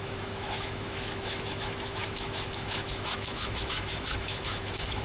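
Kitchen knife cutting along a tilefish with its scales left on: a faint, rapid, irregular run of short crisp crunches as the blade cuts through the hard scales, starting about a second in.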